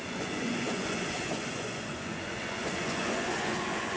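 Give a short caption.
Metronom double-deck train running past on the rails, with wheels rumbling and clattering over the track.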